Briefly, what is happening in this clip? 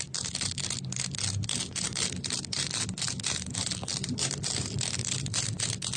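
Dense crackling clicks as fingers press a sheet of small pastel-coloured balls.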